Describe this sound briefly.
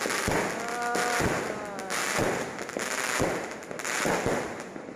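Aerial fireworks going off in quick succession: many sharp bangs of shells launching and bursting, over a continuous crackling hiss.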